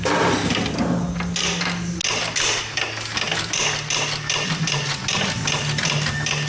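Hand ratchet wrench clicking in quick runs of strokes, several clicks a second, as a bolt on the ATV's steering assembly is worked.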